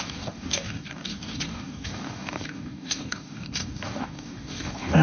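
Hooked largemouth bass splashing and thrashing at the water's surface beside the boat as it is landed by hand, heard as scattered small splashes and clicks over a steady low rumble.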